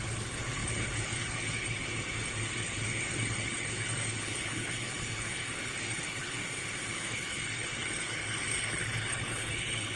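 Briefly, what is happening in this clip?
Helicopter in flight, heard from aboard: a steady drone of turbine and rotor with a strong low hum.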